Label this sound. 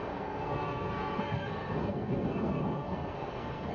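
train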